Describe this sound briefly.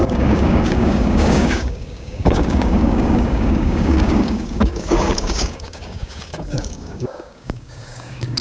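Mountain bike ride heard through a handlebar-mounted camera's microphone: wind rumble and tyre and trail noise with scattered rattles.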